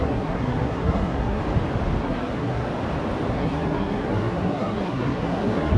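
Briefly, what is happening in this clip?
Ocean surf washing onto a sand beach, with wind buffeting the microphone.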